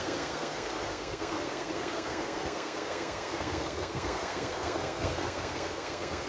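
Storm-force wind rushing through the tree canopy as a steady roar of noise, with an uneven low rumble underneath.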